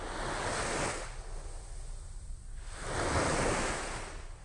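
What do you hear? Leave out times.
Small sea waves breaking and washing up a sandy beach.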